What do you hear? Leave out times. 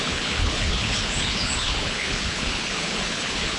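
Forest ambience.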